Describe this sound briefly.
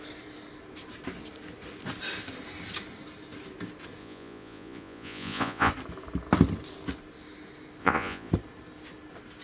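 Cheap katana, its blade not pinned into the handle with mekugi, being handled: irregular metallic clicks and clinks from its fittings and several short scraping sounds, over a faint steady hum.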